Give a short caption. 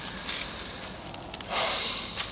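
Small clinks of a thin gold chain and rustling of paper handled on a desk.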